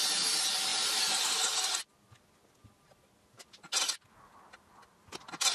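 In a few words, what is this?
drill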